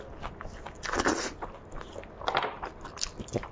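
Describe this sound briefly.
Close-miked biting and chewing of sauce-glazed pork, many irregular bites and chews.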